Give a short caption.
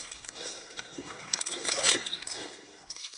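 Climber ascending a rope.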